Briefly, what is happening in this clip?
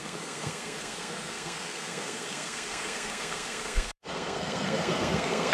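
A shallow stream running over stones makes a steady rushing wash.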